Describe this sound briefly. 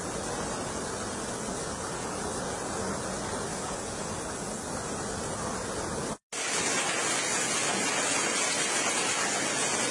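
Heavy rain pouring steadily as a dense hiss.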